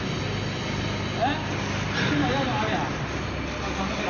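Steady low machine hum, with scattered background voices and a sharp click about two seconds in.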